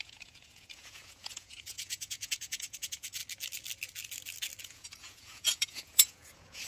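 Hand ratcheting screwdriver with a 10 mm socket clicking rapidly and evenly as it backs out small screws, then a few louder metallic clacks near the end.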